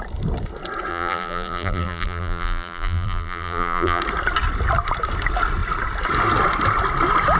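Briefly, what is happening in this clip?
Muffled underwater sound picked up by a camera in a waterproof housing: an uneven low rumble and gurgling of moving water, with a steady faint high hum underneath.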